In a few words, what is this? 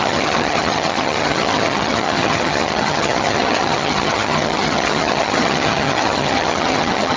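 stream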